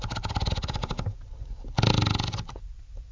Sound effects > Vehicles
Ford 115 T350 - AC heat knob (rotating clicks)
SM57, Mono, 2003, 2025, Ford-Transit, Old, Tascam, Van, Ford, Single-mic-mono, 115, Vehicle, T350, August